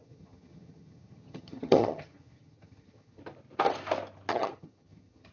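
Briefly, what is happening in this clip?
Aluminium 'frog-eye' LED backlight strips clattering and knocking together as they are handled, a series of sharp metallic knocks with a short ring.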